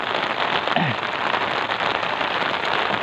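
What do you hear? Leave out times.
Heavy rain falling onto the sea surface, a steady, dense hiss.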